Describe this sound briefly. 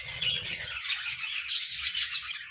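A large flock of budgerigars chattering and chirping nonstop, many birds at once, with occasional low thumps underneath.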